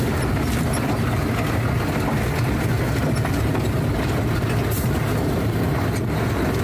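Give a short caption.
Ashok Leyland truck's diesel engine running steadily, heard from inside the cab while the truck drives.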